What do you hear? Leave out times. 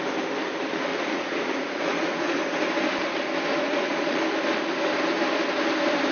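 Steady rushing of churned sea water between a ship's hull and a pilot boat running alongside, under a steady machinery hum.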